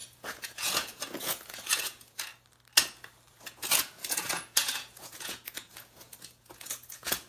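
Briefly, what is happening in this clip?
Heavy boots stamping on and kicking the smashed remains of an old tube radio on a concrete floor: repeated crunching and cracking of cardboard and plastic with a clatter of small metal pieces, in bursts separated by short pauses.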